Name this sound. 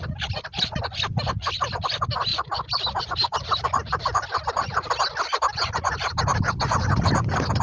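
chukar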